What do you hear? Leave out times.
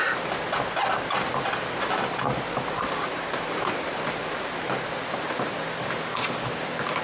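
Small scattered clicks and taps of fingers pressing a clear stamp down through the clear plastic lid of a We R Memory Keepers Precision Press stamping tool.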